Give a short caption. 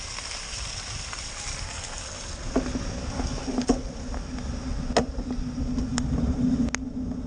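Wind rumbling on the microphone and road noise from a camera-mounted ride along a wet lane.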